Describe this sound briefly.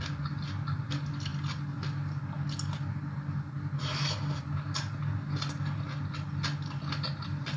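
Close-up eating sounds: papaya salad and raw vegetables crunched and chewed, with sharp clicks and light scraping as fingers pick food from the plate.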